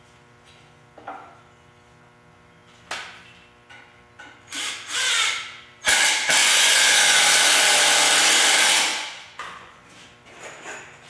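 Cordless impact screwdriver driving a long wood screw into a 2x4, a loud run of about three seconds starting about six seconds in, after a brief start-up burst. Before it, a few light knocks of the boards being set in place.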